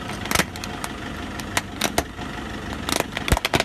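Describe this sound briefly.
Car engine running slowly while its tyre rolls over small plastic objects.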